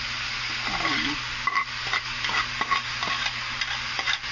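Raw ground beef sizzling as it starts to brown in a nonstick frying pan, stirred and broken up with a plastic slotted spoon. From about a second in, the spoon scrapes and taps against the pan over the steady sizzle.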